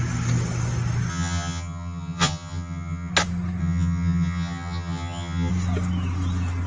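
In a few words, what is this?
engine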